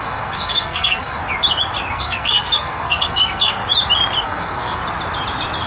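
A bird singing a quick run of short, varied chirping notes for about four seconds, over a steady background hiss.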